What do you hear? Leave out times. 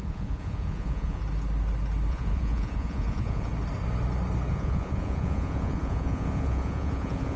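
Box truck driving at highway speed, heard from inside the cab: a steady low engine drone and road rumble.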